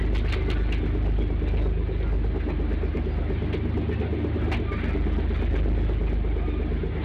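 A passenger ferry's engines running with a loud, steady low drone, heard from its deck.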